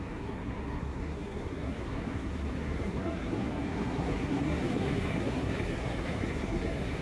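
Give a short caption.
A pair of coupled ED78 electric multiple units pulling away from a station.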